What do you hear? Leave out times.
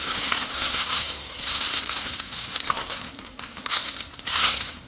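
Aluminium foil crinkling and crackling as hands fold and press it shut, in uneven spells with brief pauses between them.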